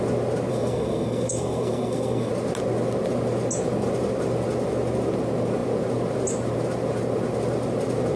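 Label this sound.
northern cardinal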